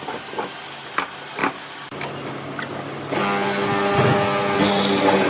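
A few light taps and scrapes of a marking gauge on a wooden board, then, from about three seconds in, a benchtop hollow-chisel mortiser running with a steady motor hum as its square chisel plunges into the wood.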